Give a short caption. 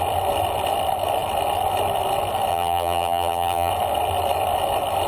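Steady wind and tyre noise from a bicycle rolling along a paved trail at about 11 mph, picked up by a bike-mounted Garmin VIRB action camera; an even rush with no separate events.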